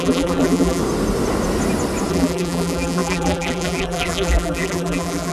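Small birds chirping in scattered short calls, busiest about three to four seconds in, over a steady low rumbling background ambience with faint high insect-like ticking.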